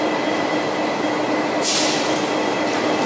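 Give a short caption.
V/Line N class diesel-electric locomotives: the steady rumble of an idling locomotive's EMD V12 two-stroke diesel.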